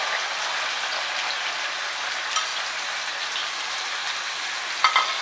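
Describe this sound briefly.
Sliced onions frying in hot oil in a kadai: a steady sizzling hiss, with a few light clicks.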